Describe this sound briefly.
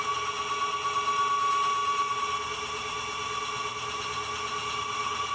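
Power drill running at high speed to spin a rewired LG washing-machine direct-drive motor used as a generator, under a load of about 150 watts.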